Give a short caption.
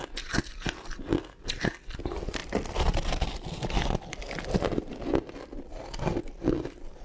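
Hard crushed ice being bitten and chewed close to a clip-on microphone.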